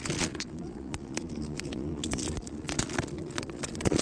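A plastic food packet crinkling in the hand, a dense run of sharp crackles, over a steady low background rumble.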